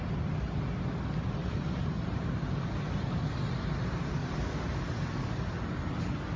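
Steady low rumble on the deck of a bulk cargo ship, mixed with wind noise on the microphone.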